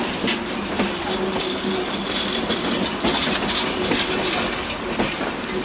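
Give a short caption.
Electric railcar T3 of the Trossinger Eisenbahn rolling slowly with the ET 91 glass railcar coupled behind. Its wheels click over rail joints and points amid a steady running rumble and hum.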